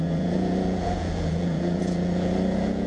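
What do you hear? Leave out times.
A race car's engine, heard from inside the car, pulls hard at near-full throttle.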